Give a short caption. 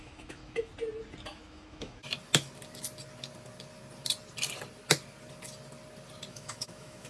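Eggs being cracked on the rim of a blender cup: a few sharp taps of shell against the rim, with the crackle of the shells being pulled apart, among light kitchen handling clicks.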